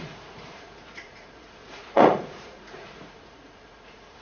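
A steel-tip dart striking a Unicorn Eclipse bristle dartboard once, a single sharp thud about two seconds in, over quiet room tone.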